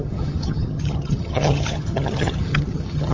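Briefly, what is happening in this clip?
Wind buffeting the microphone over water slapping against a small aluminium boat's hull.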